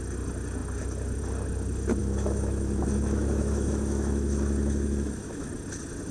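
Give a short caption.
Off-road 4x4's engine running under load, heard from inside the cab on a rough track.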